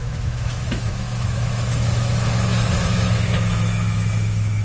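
A vehicle engine running steadily with a low hum, over a rushing hiss of snow being thrown up.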